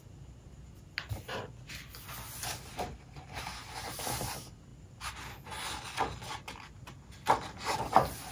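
Paper pages of a large photobook being turned and handled: faint, irregular rustling and sliding of paper, loudest as a page turns near the end.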